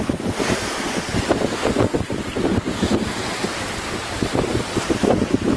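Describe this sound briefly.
Wind buffeting the microphone in uneven gusts over the rush of water along the hull of a sailing yacht heeled over and moving fast under sail.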